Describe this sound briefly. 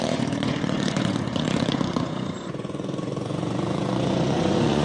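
Doodlebug mini bike's small single-cylinder engine running and revving as it is ridden, its pitch rising and falling with speed, with several swells and dips in loudness.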